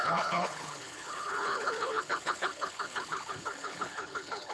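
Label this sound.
rooster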